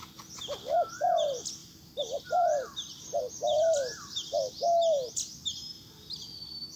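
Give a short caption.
Spotted dove cooing in short repeated phrases, in several runs with pauses.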